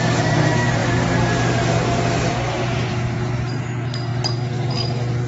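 Steady low hum and hiss of room noise, the hiss easing about halfway through, with three light clicks near the end.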